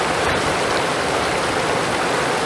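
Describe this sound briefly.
Shallow river water rushing steadily over rocks and through the gaps between stone stepping stones.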